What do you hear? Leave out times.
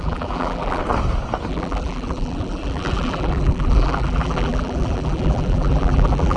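Wind rushing over the action camera's microphone while a Canyon Torque CF 9 mountain bike rolls fast down a dirt flow trail, its tyres and frame rattling over the bumps.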